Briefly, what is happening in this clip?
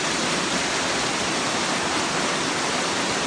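Waterfall pouring into a plunge pool, a steady rushing hiss.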